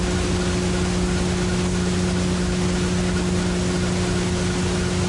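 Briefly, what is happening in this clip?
Steady hiss with a low electrical hum and nothing else. This is the noise floor of an old videotape recording with no game sound on it.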